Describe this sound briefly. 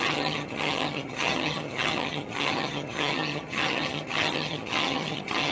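Maytag Centennial top-load washing machine running its delicate cycle.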